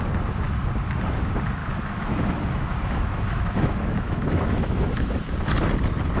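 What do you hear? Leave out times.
Wind buffeting a handlebar-mounted GoPro's microphone on a road bike racing at about 25 to 28 mph: a loud, steady rumble, with a few sharp clicks along the way.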